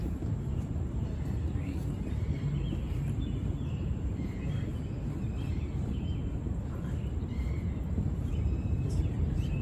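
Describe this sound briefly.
Outdoor park ambience: a steady low background rumble, with small birds chirping now and then.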